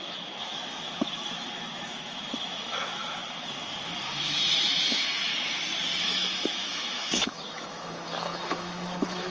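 A cricket bat striking the ball: one sharp crack about six and a half seconds in. Behind it, insects chirr steadily and high.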